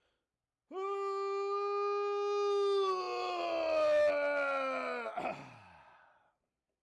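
A man's long, loud vocalised yawn as he stretches: a held high note for about two seconds, then sliding down in pitch and trailing off into breath.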